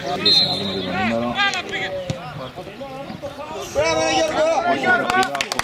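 Men's voices calling out on an open football pitch, with a short high whistle-like tone about half a second in and a quick run of sharp clicks near the end.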